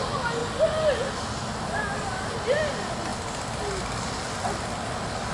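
Distant, unintelligible voices calling out now and then over a steady outdoor background hiss.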